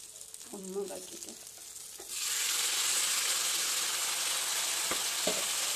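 Beef masala tipped into a hot steel kadai of fried shallots and curry leaves: the pan is quiet at first, then starts sizzling loudly about two seconds in, and the sizzle carries on steadily. Near the middle of the sizzle come two sharp knocks, a steel spoon against the pan.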